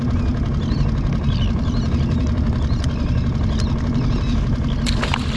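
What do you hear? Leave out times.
Small skiff's outboard motor running steadily at low trolling speed.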